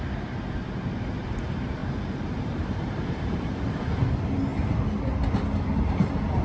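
Heritage NSW 620/720 class diesel railcar set 621/721 running into a station platform, its engine and wheel rumble growing steadily louder as it nears, with a few sharp clicks near the end.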